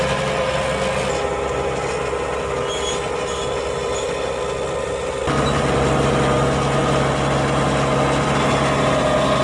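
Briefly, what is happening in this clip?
New Holland T7.185 tractor's six-cylinder diesel engine running steadily under load while pulling a five-furrow reversible plough through the soil.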